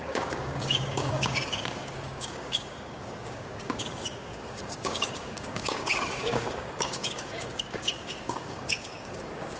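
A doubles tennis rally on a hard court: a dozen or so sharp, irregular knocks of racket strings striking the ball and the ball bouncing, in quick volley exchanges, with short high squeaks of shoes on the court.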